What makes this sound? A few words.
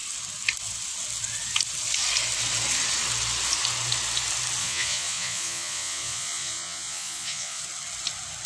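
frying oil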